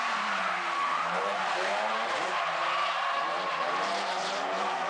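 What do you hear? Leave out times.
Drift cars sliding through a corner: engines revving, their note falling and rising several times, over a continuous screech of tyres spinning and sliding.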